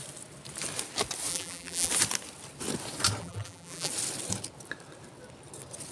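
Close rustling and scraping over small stones and grass, with irregular small clicks and crackles.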